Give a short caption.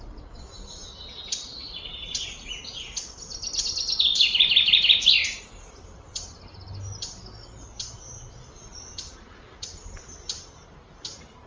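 Birds chirping.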